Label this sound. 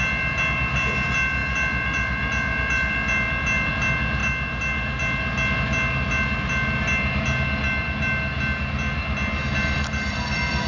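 locomotive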